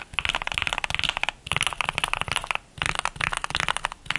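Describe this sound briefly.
Typing on a Keychron Q1 mechanical keyboard with lubed Keyfirst Gateron Cream linear switches and XDA-profile bubble PBT dye-sub keycaps, tape-modded with plate, case and PE foam: a fast, steady run of keystrokes.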